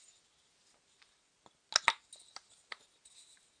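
Wooden kendama being handled, its ball and wooden body knocking together. Two sharp clicks come about two seconds in, followed by a few lighter ticks and faint handling rustle.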